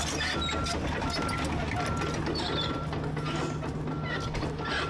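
Mini excavator's diesel engine running steadily while its warning alarm beeps over and over, roughly three short beeps every two seconds, with some mechanical clattering.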